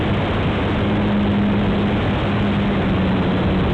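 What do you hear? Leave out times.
Brushless electric motor and propeller of an RC Cub model plane in flight, heard from its onboard camera.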